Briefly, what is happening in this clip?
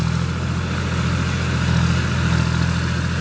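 Heavy-vehicle engine sounds laid over toy models, switching abruptly several times. An engine runs.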